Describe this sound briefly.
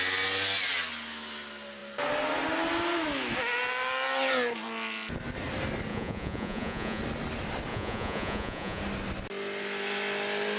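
Motorcycle engines revving and accelerating in a string of short clips that cut abruptly from one to the next, the pitch rising and falling with each rev.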